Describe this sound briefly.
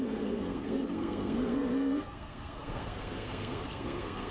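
Husqvarna TE300 fuel-injected two-stroke single-cylinder dirt bike engine under way on a trail, its pitch rising and falling with the throttle.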